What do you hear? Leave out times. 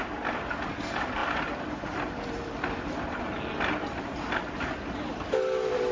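1906 Frick steam traction engine running along.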